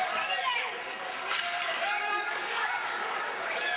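Spectators' indistinct voices and calls at an ice hockey rink, with one sharp knock about one and a half seconds in.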